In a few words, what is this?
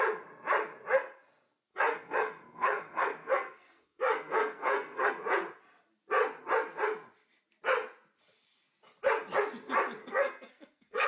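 dog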